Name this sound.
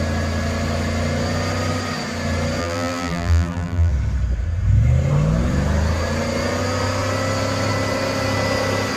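truck engine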